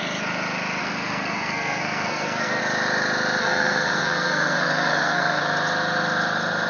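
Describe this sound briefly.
Riding lawn tractor's engine running steadily while it tows a lawn dethatcher, growing louder as it drives up close.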